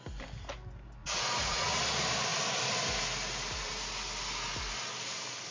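Water poured into a hot oven hisses into steam, starting suddenly about a second in and slowly dying away, to give the loaf a steamy bake. A few light knocks come before it and a sharp click near the end.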